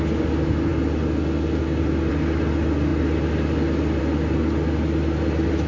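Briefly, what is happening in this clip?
Steady, loud drone of running airport ramp machinery: a constant hum with a few low pitched tones that holds unchanged throughout.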